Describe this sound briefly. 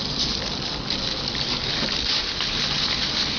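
Steady background noise: a low, unsteady rumble under a constant hiss.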